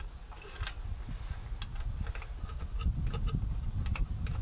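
Scattered light metallic clicks and taps as the starter's mounting bolts are turned in by hand against the starter housing. Under them runs a low rumble that grows louder about three seconds in.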